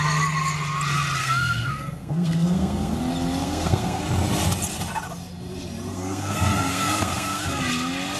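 Car spinning donuts in a long burnout, tyres squealing and skidding while the engine revs rise and fall with the throttle. The revs drop away briefly about two seconds in and again around the middle before climbing back.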